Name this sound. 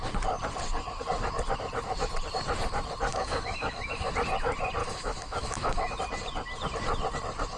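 dog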